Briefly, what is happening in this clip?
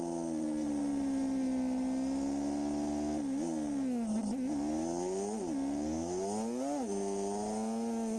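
Motorcycle engine heard from on board while riding, its pitch rising and falling with the throttle, with several quick sharp swoops up and down.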